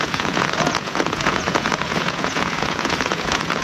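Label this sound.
rain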